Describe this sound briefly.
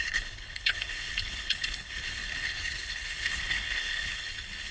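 Skis sliding and scraping over packed groomed snow, a steady hiss, with low wind rumble on the microphone.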